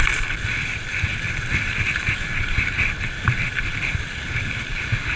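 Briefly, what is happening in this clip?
Full-suspension mountain bike rolling over wet dirt track and lane: steady tyre rumble and wind on the microphone, with a few sharp knocks from bumps.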